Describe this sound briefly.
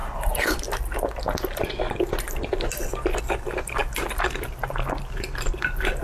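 Close-miked eating: wet chewing, biting and mouth sounds as spicy noodles and sauce-glazed braised meat are eaten.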